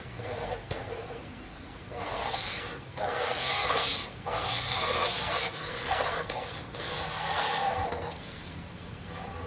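Felt-tip marker drawing on paper: a series of rubbing strokes, each about half a second to a second long, as flame outlines are drawn.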